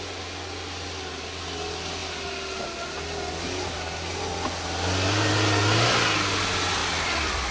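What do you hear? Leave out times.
Lada Niva engine running as the car creeps along a muddy forest track, growing louder as it comes closer.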